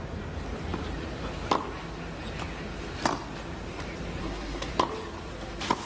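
Tennis ball struck by rackets in a rally: six sharp pocks, about one and a half to two seconds apart at first, the last two closer together as play moves to the net, over a steady low background hum.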